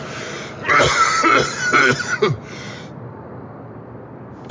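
A man's smoker's cough: about four harsh, throaty coughs in a quick fit, followed by a single sharp knock near the end.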